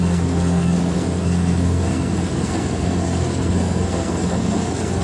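Kubota DC70 Plus rice combine harvester's diesel engine running steadily at working speed while harvesting, a constant low hum with the machine's threshing noise.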